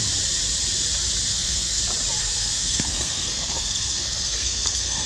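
Insects droning steadily in a high, even hiss, with a few faint clicks in the second half.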